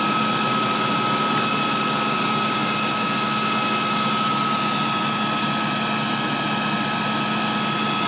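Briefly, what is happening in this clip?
Vehicle engine idling steadily, with a constant high-pitched whine over the hum.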